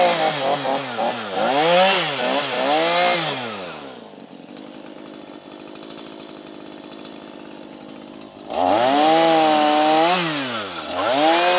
Sound effects > Other mechanisms, engines, machines
A small chainsaw cutting down overgrown bushes. Rode NTG-3 (with Rycote fuzzy) into Sound Devices MixPre6. Recorded June 2nd, 2025, in Northern Illinois.